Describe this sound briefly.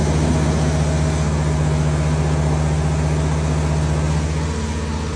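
Engine of a truck-mounted well-drilling rig running steadily under load.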